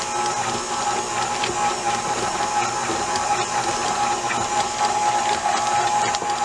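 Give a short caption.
Electric mixer running at a steady speed, its beater whirring through thick cream cheese and powdered sugar icing. It makes an even motor whine with no change in speed.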